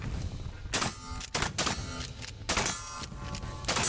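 Shotgun fired four times in quick succession, the shots roughly half a second to a second and a half apart. Each blast is followed by a short ringing tail.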